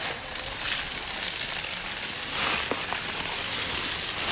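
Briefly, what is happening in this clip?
Dry leaves crackling and small stones clicking as a scale RC rock crawler is driven over leaf-strewn rocks, with many sharp clicks over a steady hiss.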